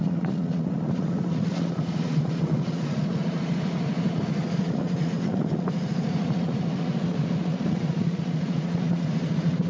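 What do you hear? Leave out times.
Harley-Davidson touring motorcycle's V-twin engine running steadily while cruising, with wind rushing over the helmet-mounted microphone.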